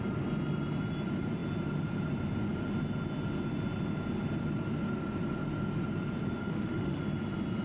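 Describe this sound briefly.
Cabin noise of a Boeing 767-300 airliner on low approach: a steady rush of engine and airflow noise with a thin, steady high whine over it.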